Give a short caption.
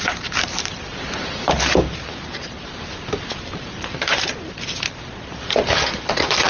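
Hands handling boxed accessories.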